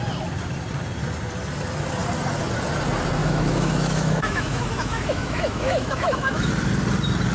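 Street noise of motorbike engines running at low speed close by, with a crowd's voices over them. The engine sound is strongest about three and a half seconds in and breaks off abruptly just after.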